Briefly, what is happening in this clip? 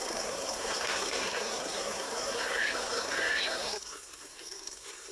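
Dusk ambience at a bush waterhole.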